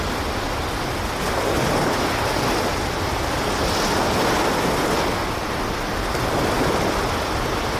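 Ocean surf washing onto a shore, swelling and receding in slow waves about every two to three seconds.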